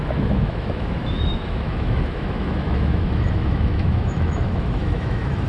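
Steady low rumble of street traffic and the bicycle rolling over the road, picked up by a handlebar-mounted action camera.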